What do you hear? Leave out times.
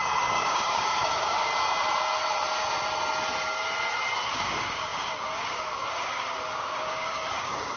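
Rubber chickens fitted over the tailpipes of a Lamborghini Huracán, squealing steadily as the exhaust blows through them, with a few wavering squeals on top.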